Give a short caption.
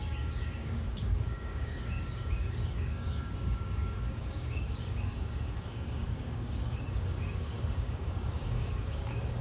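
Garden ambience: birds chirping in short repeated phrases over a steady low rumble.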